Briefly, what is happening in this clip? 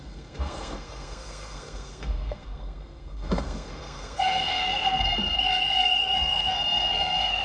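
Steam train pulling out.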